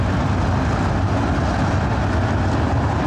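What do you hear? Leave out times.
A pack of 410 winged sprint cars racing on a dirt oval, their 410-cubic-inch V8 engines running hard together in a steady, dense din.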